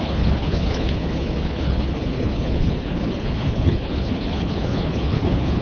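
Steady outdoor noise of running river water, with a low rumble of wind on the microphone and a couple of faint knocks.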